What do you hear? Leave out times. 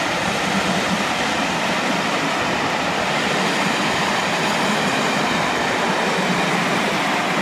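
A passenger train passing close by.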